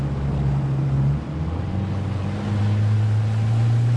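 Small boat's motor running under way. About one and a half seconds in its note drops and the sound dips briefly, then it settles into a louder, steady note.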